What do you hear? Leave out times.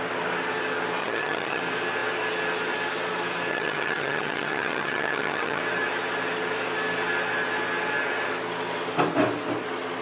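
Electric rotary sander with a foam backing pad whining steadily over a constant machine hum.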